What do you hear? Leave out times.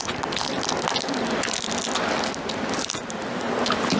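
Arctic wolf chewing on a scrap of hide from a kill: irregular wet crunches and crackles of biting and gnawing.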